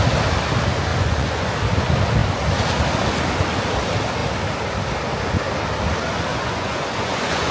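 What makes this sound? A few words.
ocean waves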